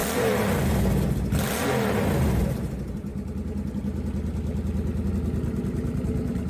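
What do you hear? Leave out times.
Motorcycle engine idling steadily.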